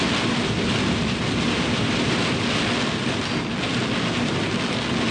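Steady road noise of a vehicle driving at speed on a wet highway: tyres hissing on the wet pavement and wind rushing, over a low, even drone.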